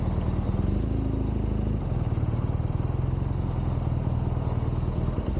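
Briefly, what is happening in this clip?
BMW R nineT Scrambler's boxer twin running steadily. It is first under way with some wind noise.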